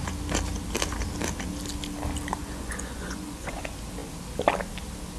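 Close-miked quiet mouth sounds of a woman drinking juice from a glass: sips and swallows with small wet clicks, one sharper click about four and a half seconds in.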